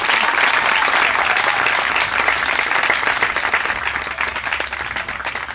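A small group applauding, strongest at first and fading over the next few seconds.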